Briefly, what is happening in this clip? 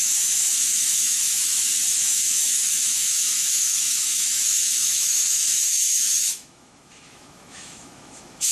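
Compressed-air spray gun hissing steadily as it sprays mahogany shader.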